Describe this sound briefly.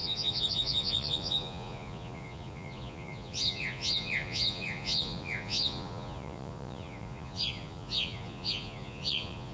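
Songbirds singing.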